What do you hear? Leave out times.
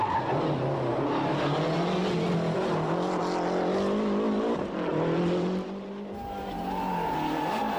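Group A Lancia Delta rally cars' turbocharged four-cylinder engines revving hard.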